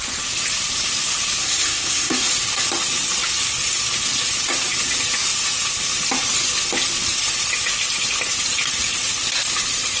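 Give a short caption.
Green peas boiling in water in a steel saucepan on a gas stove: a steady hiss with scattered sharp pops and clicks.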